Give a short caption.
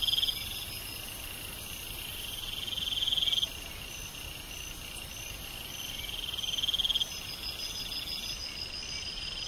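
Crickets singing.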